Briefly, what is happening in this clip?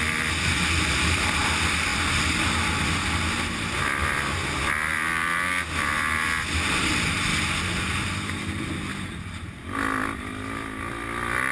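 Off-road motorcycle engine under way, revs climbing and falling as the rider runs through the gears.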